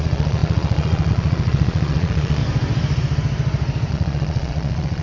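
Honda SH 2020 scooter's single-cylinder engine idling steadily through an aftermarket 4Road exhaust: an even, low exhaust pulse that sounds warm and not noisy.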